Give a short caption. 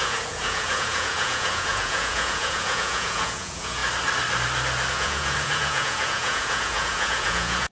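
Airless paint sprayer spraying paint onto a ceiling.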